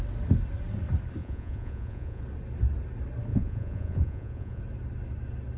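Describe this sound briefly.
Low, steady road rumble of a car driving, with frequent short thumps at irregular intervals.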